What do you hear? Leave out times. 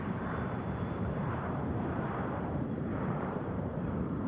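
Twin-engine Airbus A320-family airliner at takeoff thrust during its takeoff roll and rotation.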